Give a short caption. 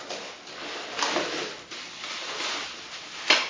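Crinkling of plastic packaging and rustling of a cardboard box as a wheel spacer is unpacked, with a few sharper crackles.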